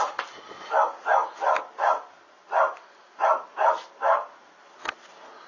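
A dog barking repeatedly, about a dozen short barks in quick runs, stopping about four and a half seconds in. A sharp click near the end.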